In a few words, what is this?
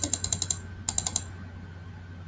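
mouse scroll wheel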